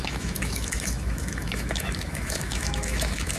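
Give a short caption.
Cats chewing and biting at a cooked chicken carcass: irregular wet clicks and crunches of teeth on meat and bone, over a steady low background rumble.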